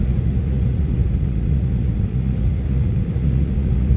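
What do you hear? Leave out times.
Cabin sound of a Boeing 737-800 landing: a steady roar of the CFM56 jet engines and airflow.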